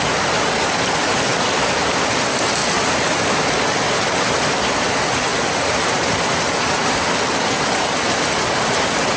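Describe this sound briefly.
Creek water flowing, a steady, even rush with no breaks.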